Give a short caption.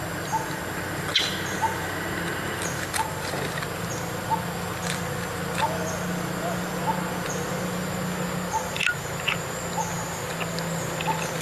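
Forest ambience.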